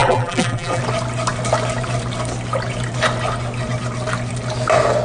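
Milk sauce being stirred and whisked in a saucepan, with a sharp clink of a utensil against the pan right at the start and another about four and a half seconds in. There are lighter ticks between them, over a steady low hum.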